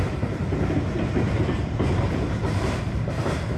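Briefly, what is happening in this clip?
A steam-hauled train of passenger coaches crossing a girder railway bridge.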